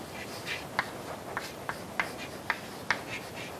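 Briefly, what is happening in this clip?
Chalk writing on a chalkboard: faint, irregular sharp taps as the chalk strikes the board, with a few short scratches as letters are drawn.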